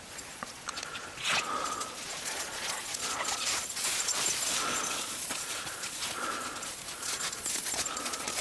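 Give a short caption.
Boots and crutch tips crunching and scraping on firm, packed snow on a steep climb.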